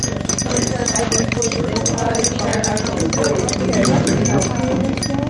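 Indistinct background voices with a running string of light clicks and clinks.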